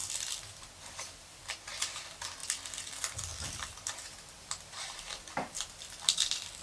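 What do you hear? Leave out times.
Small scissors snipping short cuts into a paper egg shape: an irregular run of crisp little snips and clicks.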